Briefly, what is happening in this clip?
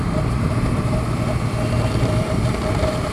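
Vehicle engine heard on board while driving.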